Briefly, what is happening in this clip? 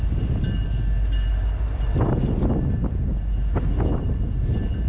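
Approaching freight train led by an EMD SD70ACe diesel locomotive: a steady low engine and rail rumble.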